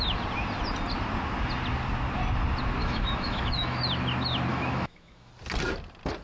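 Outdoor background noise with small birds chirping over and over, short falling chirps. About four and a half seconds in it drops to quiet, broken by two sharp knocks or clicks close by.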